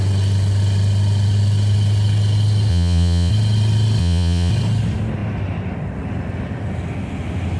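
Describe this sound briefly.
Turbocharged VW 1.9 L ALH TDI four-cylinder diesel at full throttle under hard acceleration, heard from inside the cab with the turbo on boost.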